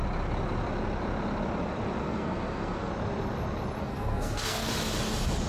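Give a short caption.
Front-loader garbage truck running with a steady droning tone.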